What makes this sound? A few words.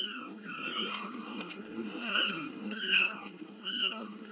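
cat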